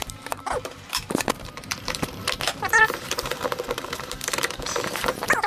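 Irregular plastic clicks and knocks as a mains plug is handled and pushed into a plastic socket adapter, with cable rustle.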